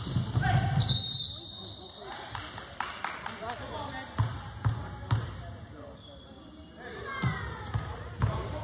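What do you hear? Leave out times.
Basketball game in a gym.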